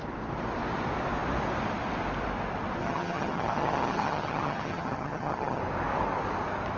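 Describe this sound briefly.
Articulated electric trams running past on street track, a steady rumble of wheels and running gear with a low motor hum, mixed with passing road traffic.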